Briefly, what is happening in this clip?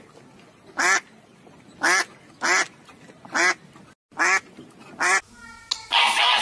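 Domestic duck quacking repeatedly.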